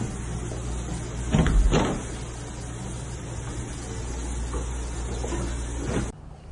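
Steady rush of water running from a bathtub faucet, with a couple of loud thumps about one and a half seconds in; it cuts off abruptly about a second before the end.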